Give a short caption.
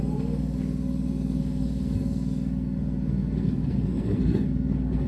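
Running noise inside a Hanshin Railway train car in motion.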